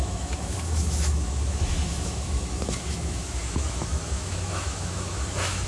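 Plastic radiator cooling fan assembly being worked loose and pulled up, knocking sharply twice about three and four seconds in, over a steady low rumble.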